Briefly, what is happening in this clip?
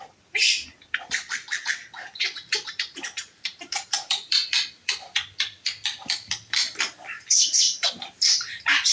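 Budgerigar chattering.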